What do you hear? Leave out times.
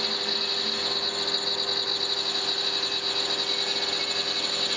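SM-1530 CNC router's spindle milling a stone slab under water coolant: a steady high-pitched spindle whine with the cutter grinding through the stone.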